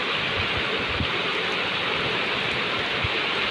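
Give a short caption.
Heavy rain pouring onto a flooded mud courtyard and its standing water: a steady, even hiss.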